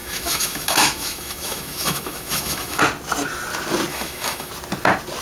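The four spring clips on a Yamaha Wolverine 450 ATV's air box cover being released one after another: four sharp clicks, one to two seconds apart, with quieter handling sounds between.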